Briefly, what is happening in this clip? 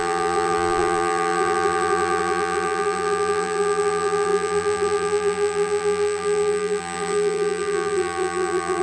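FPV quadcopter's motors and propellers whining with a steady pitched drone.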